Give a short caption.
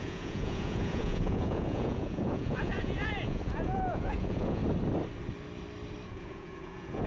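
A motorcycle riding along with a steady engine drone under heavy wind buffeting on the microphone, and young riders' voices shouting and whooping on and off. There is a single sharp knock late on.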